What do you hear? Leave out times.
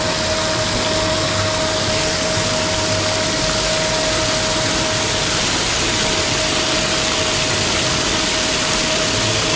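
Paddlewheel pond aerators running, their paddles churning the water into a steady splashing over a constant motor hum.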